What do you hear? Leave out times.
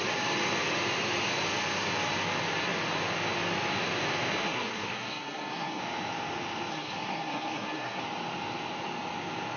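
Machinery of a water-supply pump house running.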